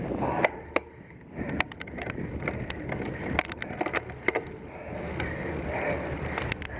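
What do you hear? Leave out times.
Bicycle rolling on pavement: a rumble of tyres on the road with irregular clicks and knocks.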